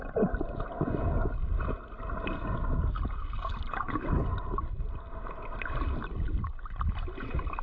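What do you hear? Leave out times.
Continuous loud gurgling and sloshing of moving water.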